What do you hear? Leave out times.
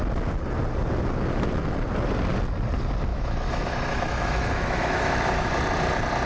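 Yamaha Fazer 150's single-cylinder engine running at speed under heavy wind rush on the microphone.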